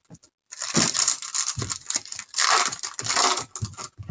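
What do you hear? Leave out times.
Shiny plastic trading-card pack wrappers being torn open and crinkled by hand, in three spells of tearing and crackling with short quiet pauses between them.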